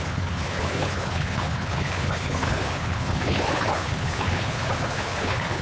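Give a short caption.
Bald eagle tearing at raw salmon with its bill.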